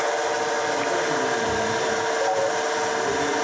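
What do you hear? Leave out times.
A machine motor hums steadily with one strong even tone over a drone. A few faint ticks come through it.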